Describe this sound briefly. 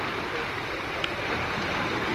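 A steady, even hiss of outdoor background noise with a few faint ticks.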